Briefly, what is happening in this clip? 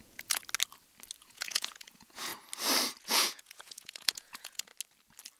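A person eating noisily.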